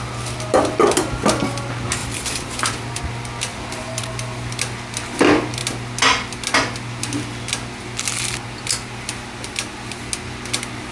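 Scattered light clicks and knocks at irregular intervals over a faint steady hum, with a small cluster about half a second in and the loudest few around the middle.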